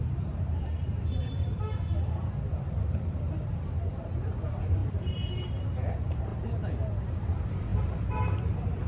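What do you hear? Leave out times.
Steady low rumble of city street traffic, with a few brief car horn toots.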